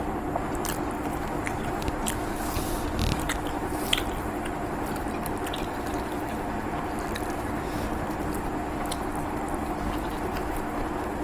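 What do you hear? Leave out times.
A person chewing a mouthful of rice and egg, with small wet mouth clicks and the squish of fingers mixing rice on a plate. A steady hum runs underneath.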